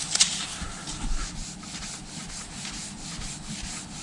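A cloth wetted with brake cleaner and wrapped around a flat tool is rubbed back and forth over the raised letters of a Royal Enfield Classic 350's polished alloy engine side cover. It makes faint, quick repeated rubbing strokes as it cleans the paint overrun off the letter tops to leave crisp painted lettering.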